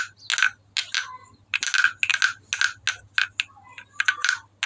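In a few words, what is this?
wooden frog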